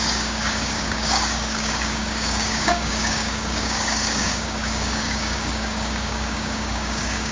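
Steel hand edger scraping along the edge of freshly poured concrete in repeated strokes, over the steady hum of a concrete mixer truck's engine running.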